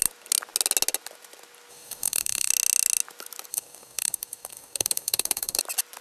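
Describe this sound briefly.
A green log being split lengthwise with an axe and splitting tools: irregular bursts of wood cracking and fibres tearing apart, with some sharp knocks.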